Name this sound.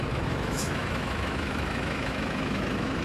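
traffic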